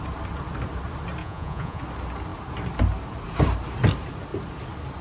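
Three soft knocks and thumps with light clicks, about half a second apart, over a low steady hum, as handbags are lifted off door hooks and moved.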